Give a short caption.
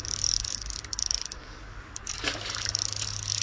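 A hooked trout thrashing and splashing at the surface of a creek.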